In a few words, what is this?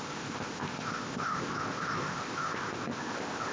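crow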